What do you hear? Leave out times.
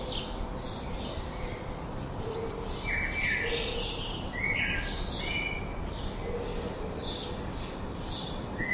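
Several birds calling: many quick, high chirps in bursts and runs.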